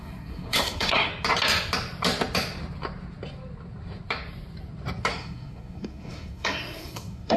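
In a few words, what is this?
spanner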